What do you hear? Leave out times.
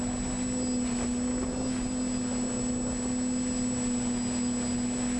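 TBS Discovery Pro quadcopter's electric motors and propellers humming steadily in flight, the pitch wavering slightly.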